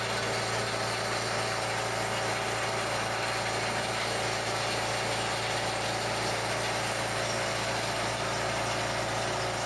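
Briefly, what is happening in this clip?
Electric drill motor running steadily at constant speed.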